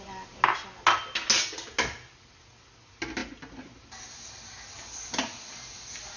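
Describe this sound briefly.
Metal tongs and a metal lid clanking against a metal wok of boiling water.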